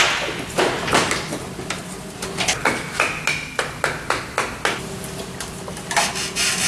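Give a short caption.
A cordless drill whirs in short runs as it drives into wooden blocking.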